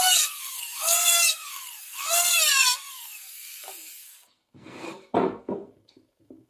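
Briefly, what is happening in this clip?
Electric hand planer cutting across a wooden slab in three spells of repeated strokes.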